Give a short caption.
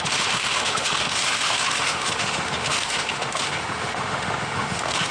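Water splashing and dripping as a landing net full of small roach is dipped into and lifted out of a plastic tub, with irregular bursts of sloshing.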